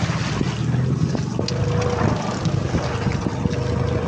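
Fishing boat's engine running steadily with wind buffeting the microphone. Scattered knocks sound through it, and a thin steady tone starts about one and a half seconds in.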